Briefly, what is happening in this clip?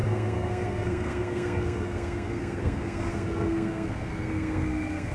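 Kintetsu 1810 series electric train running, with the motor and gear whine of motor car Mo 1826 and the rumble of its wheels on the rails. The whine falls slowly in pitch as the train slows.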